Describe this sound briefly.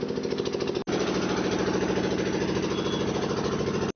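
A motor or engine running steadily: a low hum with a fast pulse.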